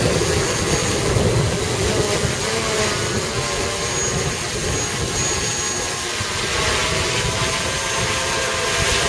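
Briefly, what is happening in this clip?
3D-printed Mavic-clone quadcopter flying: its motors and propellers make a steady whine of several pitches.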